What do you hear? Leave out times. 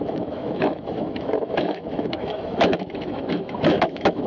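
Fireball dinghy's hull driving through choppy waves at speed: a steady rush of water and wind, broken by frequent irregular knocks and slaps as waves and spray strike the hull.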